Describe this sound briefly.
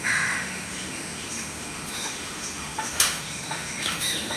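Outdoor ambience.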